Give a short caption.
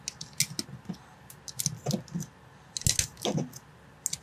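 Plastic LEGO-compatible building bricks clicking as they are pressed onto a model and handled.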